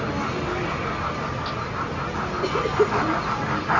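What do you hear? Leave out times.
A motorised LEGO train running: a whirring motor and gears with wheels clicking over plastic track and switches.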